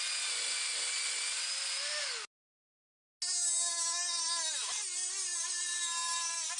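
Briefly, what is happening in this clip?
Small handheld power tool working grey PVC plastic: a motor whine over a harsh grinding noise, its pitch sagging and recovering as the tool bites into the plastic.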